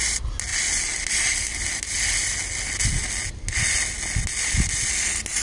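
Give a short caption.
Electric arc welding on a steel rail: the arc crackles and sizzles steadily, cutting out briefly a few times, as weld metal is built up on worn, damaged rail edges.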